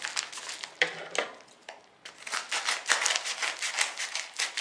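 Padded paper mailer envelope being handled and opened: crinkling paper, a short lull just before two seconds in, then a longer run of dense, rapid crackling.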